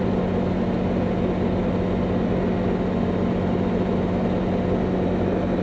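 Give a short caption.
CH-7 Kompress ultralight helicopter in flight, heard on board: its engine and rotor make a steady, unchanging drone with a strong low hum.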